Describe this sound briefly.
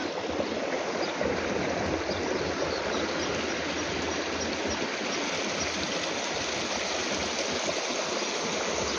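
Muddy water gushing from a pipe into an earthen irrigation ditch and rushing along it.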